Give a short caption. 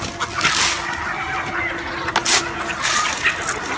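A flock of hens and roosters clucking, with a few sharp clicks among the calls.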